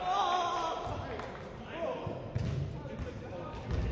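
Men's indistinct calls and shouts echoing in a large indoor sports hall, with a couple of dull thuds of a football being kicked near the end.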